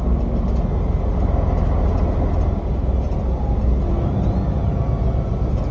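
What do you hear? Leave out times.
A MAN Lion's City city bus's D2866 diesel heard from inside the passenger cabin, running under way with a steady low drone.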